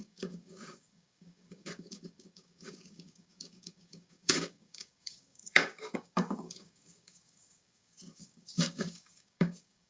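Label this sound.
angle grinder parts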